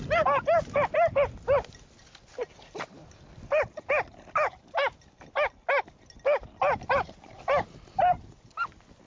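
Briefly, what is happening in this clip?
Beagle pups baying on a rabbit's scent trail.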